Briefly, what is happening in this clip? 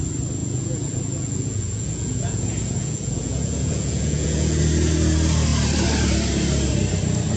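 Motor vehicle engines running.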